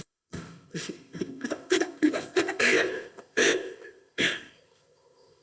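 People laughing: a run of short, quick bursts of laughter lasting about four seconds, dying away about a second before the end.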